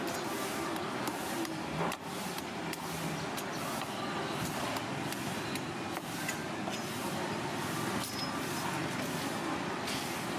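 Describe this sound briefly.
Long knife chopping the husk off a young coconut against a wooden chopping block.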